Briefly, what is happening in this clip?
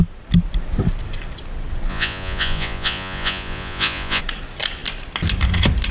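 Paintball marker shots.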